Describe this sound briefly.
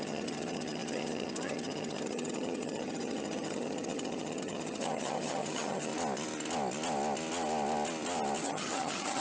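Chinese 62cc clone chainsaw's two-stroke engine running just after a cold start. It idles steadily.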